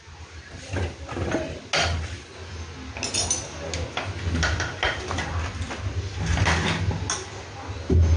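Scattered metal clinks and taps of a hand tool against a chainsaw under repair, with a heavier knock near the end.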